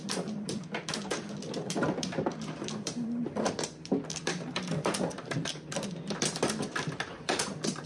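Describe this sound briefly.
Mahjong tiles clacking.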